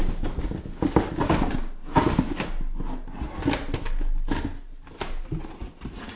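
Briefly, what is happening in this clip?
Cardboard shipping case being opened by hand: the taped seam slit and torn, the flaps handled, and the boxes inside slid out and set down on the table.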